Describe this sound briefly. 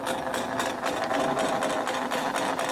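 1907 Duskes Vitograph 35mm projector's friction intermittent movement and gear train running.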